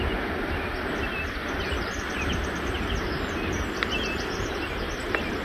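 Steady low rumble of ocean surf and wind, with small birds chirping faintly now and then in the trees.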